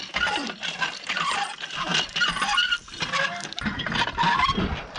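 Campground hand water pump being worked: repeated squeaks and clanks from the pump handle, with water pattering out.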